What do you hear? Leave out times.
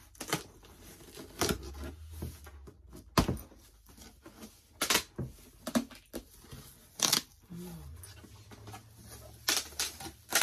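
Packing tape being cut and torn off a large cardboard box.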